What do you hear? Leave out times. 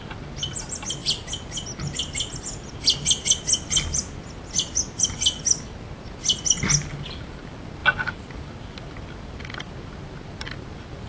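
House finch nestlings begging with rapid, high, insistent chirps as a parent comes to the nest to feed them. A few faint chirps come first.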